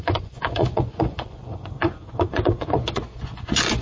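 Scattered light clicks and taps of a hand ratchet working a bolt loose in a car's engine bay, with a short, louder burst of ratchet clicking near the end.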